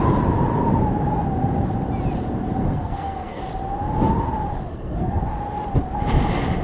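Paragliding variometer sounding a continuous sink tone that wavers and slowly drops in pitch: the glider is descending toward landing. Wind rushes on the microphone underneath.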